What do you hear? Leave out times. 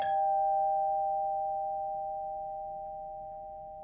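Doorbell chime ringing ding-dong.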